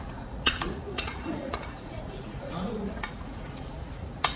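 A metal spoon clinking and scraping against a small stainless steel curry bowl as curry is scooped out of it: about six sharp clinks at uneven intervals, each with a short metallic ring.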